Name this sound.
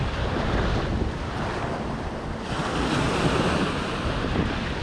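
ocean waves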